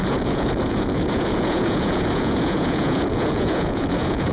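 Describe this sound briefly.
Loud, steady wind rush on the microphone of a motorcycle cruising at road speed, with the bike's running engine under it.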